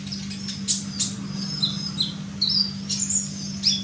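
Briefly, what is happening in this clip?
Olive-backed sunbird calling: a rapid, continuous run of high, sharp chirps, many notes sliding downward, over a steady low hum.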